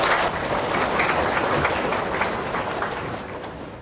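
Audience applauding, dying away steadily toward the end.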